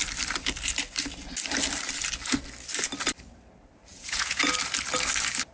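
Crisp fried chicken drumsticks being tossed in carbonara buldak sauce: a dense, sticky crackling and rustling that pauses about three seconds in and starts again briefly near the end.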